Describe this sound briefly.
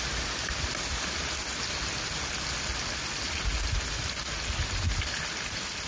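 Beaten eggs frying in a pan: a steady sizzle with a few scattered pops.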